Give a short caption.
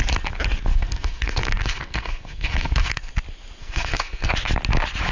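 Irregular knocking and rubbing handling noise from a hand gripping a surfboard right beside its mounted action camera while the board is carried.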